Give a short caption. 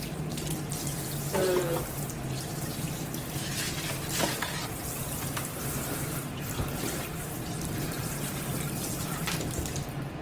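Kitchen faucet running into a sink while a tray is rinsed under it, with a few light knocks and clatters.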